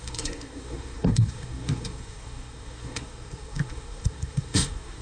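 Clicks and knocks of a wiper drive assembly and test leads being handled on a workbench, the loudest knock about a second in and another near the end, with smaller ticks between. A faint steady hum runs underneath.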